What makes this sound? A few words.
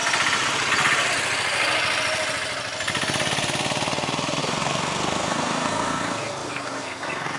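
bus engine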